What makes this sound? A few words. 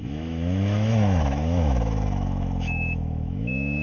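snowmobile engine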